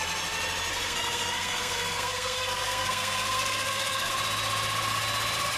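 Grumman-Schweizer Super B Ag-Cat's turboprop engine running and spooling up just after a cold start, its whine rising slowly and steadily in pitch over a low steady hum.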